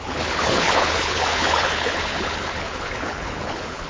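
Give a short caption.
Ocean surf.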